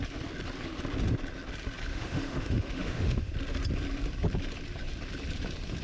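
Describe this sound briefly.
Mountain bike ridden along a rough dirt cross-country trail: steady rush of wind over the microphone with frequent knocks and rattles as the bike jolts over bumps.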